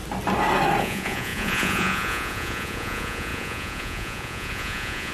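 Soft, steady sizzling hiss of a three-egg omelet cooking in a small nonstick frying pan over medium-low heat, with a brief shuffle about half a second in.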